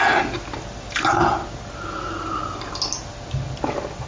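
Wet mouth sounds of someone tasting a drink: a loud sip right at the start, a shorter one just over a second in, then a few faint lip clicks.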